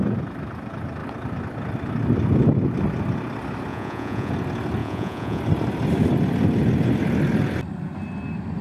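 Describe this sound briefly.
Heavy diesel trucks and construction machines running.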